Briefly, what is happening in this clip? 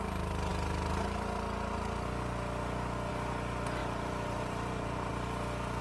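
Gasoline engine of a Timberwolf TW-5 hydraulic log splitter running steadily, its pitch sagging briefly a few times as the splitter takes load.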